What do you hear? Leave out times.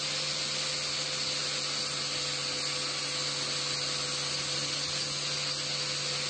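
Steady low hum with a faint even hiss and no change in level.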